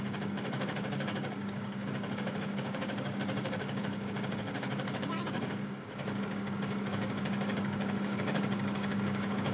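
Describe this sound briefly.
Workshop machine running steadily.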